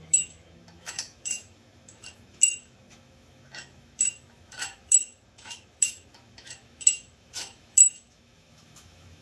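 A run of about twenty light metallic clinks with a bright ringing tone, a few a second and irregularly spaced, stopping a little past seven and a half seconds in: small steel engine parts being handled and set against one another during teardown of a 5.3 L LS V8's top end.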